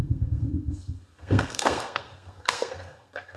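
A wooden kitchen drawer sliding on its runners with a low, fast-pulsing rumble, followed by a few separate knocks and clatters of kitchen things being handled.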